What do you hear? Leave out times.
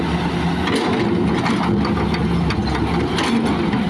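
Diesel engine of a Hitachi hydraulic excavator running under load, its pitch rising and falling as it digs, swings and dumps soil into a dump truck, with scattered knocks of soil and stones landing in the truck's steel bed.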